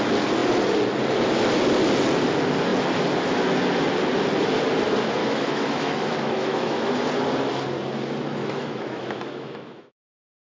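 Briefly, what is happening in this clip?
A pack of street stock race cars running at racing speed, many engines overlapping at once, their pitches rising and falling as they pass.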